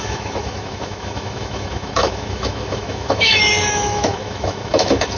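Domestic cat meowing twice, once right at the start and again about three seconds in, with a few light clicks in between.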